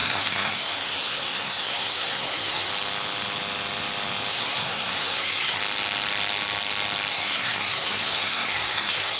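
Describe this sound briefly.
Paramotor engine and propeller running steadily in flight, a constant even drone with a rush of air over it.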